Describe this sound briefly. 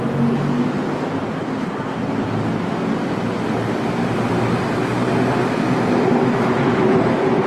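An elevated metro train, a Bangkok BTS Skytrain, running along the viaduct overhead.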